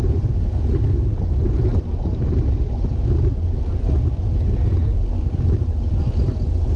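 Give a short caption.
Wind buffeting on the microphone of a bike-mounted action camera riding at about 30 km/h, a steady low rumble.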